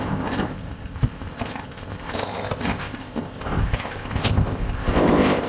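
Wind buffeting the microphone over water rushing and slapping against the hulls of a small sailing catamaran under way, in irregular surges.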